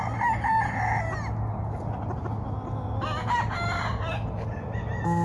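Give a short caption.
Game roosters crowing, several crows one after another across the yard.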